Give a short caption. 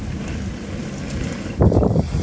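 Lightning McQueen Power Wheels electric ride-on car driving past over a dirt and bark-mulch track, its motor and plastic wheels rolling.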